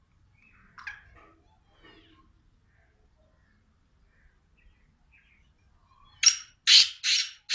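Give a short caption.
Black francolin calling.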